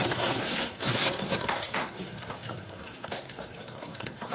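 Irregular clicking and clattering of small hard objects being handled, busiest in the first two seconds and then a few scattered clicks.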